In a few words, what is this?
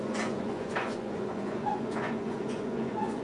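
hum and clicks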